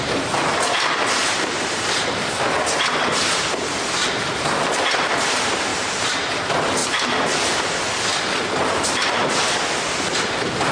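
iPak TF200D tray former running: a steady, loud mechanical clatter with many small knocks and clicks from the machine as it forms corrugated trays.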